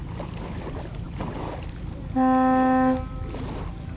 Buckow, Märkische Schweiz:
Anlegestelle am Schermützelsee, Wellen, Wasser / landing at lake Schermützelsee, waves, water
Germany